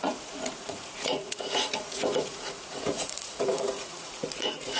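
Metal tongs clicking and scraping against a metal grill grate and the beef ribs as the ribs are turned, several clicks ringing briefly and the sharpest one near the end, over a light sizzle of the cooking meat.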